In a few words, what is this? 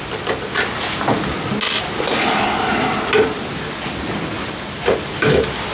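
hand tool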